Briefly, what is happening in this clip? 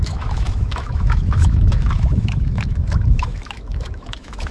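Wind rumbling on the microphone and water slapping against the hull of a small fishing boat, with many short sharp splashes and ticks.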